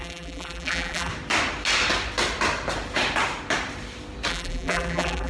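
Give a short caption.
Irregular knocks and taps on a tiled floor: a toddler's running footsteps and shoes being picked up and set down.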